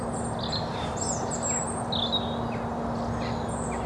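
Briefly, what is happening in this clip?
Wild birds calling outdoors: scattered short, high chirps and calls throughout, over a steady low hum and a constant background hiss.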